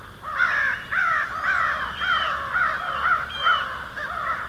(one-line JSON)
{"title": "Bolivar, USA - Countryside spring in Missouri, USA", "date": "2013-05-07 12:00:00", "description": "A group of crow is singing in the wood, some birds and insect in the countryside, a road in the background sometimes. Sound recorded by a MS setup Schoeps CCM41+CCM8 Sound Devices 788T recorder with CL8 MS is encoded in STEREO Left-Right recorded in may 2013 in Missouri, close to Bolivar (and specially close to Walnut Grove), USA.", "latitude": "37.82", "longitude": "-93.66", "altitude": "259", "timezone": "America/Chicago"}